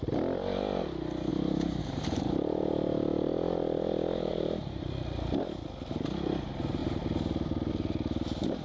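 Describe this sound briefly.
Yamaha YZ250FX 250 cc four-stroke single-cylinder enduro bike engine being ridden hard, revving up and dropping back over and over as the throttle is worked, with occasional knocks from the bike over rough ground.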